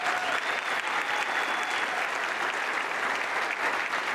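Audience applauding: a steady, dense clapping from many hands.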